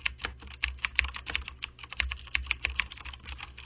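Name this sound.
keyboard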